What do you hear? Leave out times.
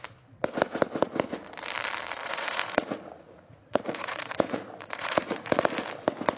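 Aerial fireworks display: clusters of sharp bangs from bursting shells, alternating with stretches of hissing crackle from the glittering stars.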